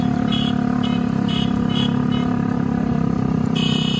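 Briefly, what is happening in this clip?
Many motorcycle engines running together in a steady drone.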